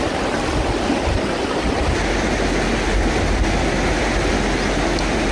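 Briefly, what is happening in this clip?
Steady rushing of flowing stream water, with a few faint clicks of a metal spoon against a plate.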